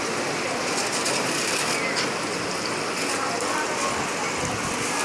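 Hot oil in a deep fryer sizzling steadily as chicken cutlets fry, with a few light metal clinks about a second or two in.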